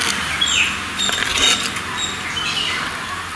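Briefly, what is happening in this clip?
Small birds chirping in short, scattered calls.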